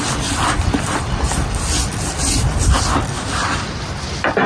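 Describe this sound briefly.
Hands rubbing a dry spice mix into the skin of a raw turkey, soft irregular handling sounds.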